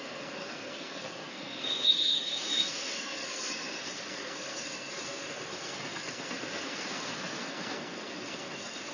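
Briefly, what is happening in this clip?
Cars of an intermodal freight train rolling past: a steady rumble of wheels on rail with a constant squealing tone and scattered clatter.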